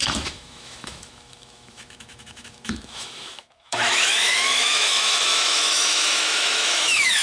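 A few quiet clicks of a tape measure being handled on wood. About halfway through, a miter saw starts suddenly, spinning up and running as it cuts through a thin strip of scrap wood, then winds down with a falling whine near the end.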